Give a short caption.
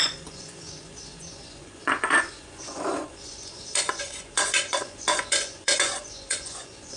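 A metal spoon clinking and scraping against a glass bowl in many irregular taps as chopped vegetables and spices are tipped in and stirred into a thick tomato sauce.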